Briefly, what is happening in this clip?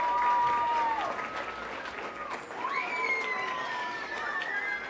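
Audience applause with high voices calling out in long, drawn-out cries over the clapping.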